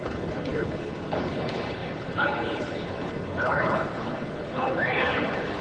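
Several short, high-pitched shouts from people at the side of a wrestling mat, echoing in a gym, with a single sharp thump about two and a half seconds in.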